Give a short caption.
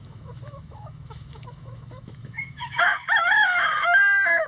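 Backyard chicken flock calling and clucking.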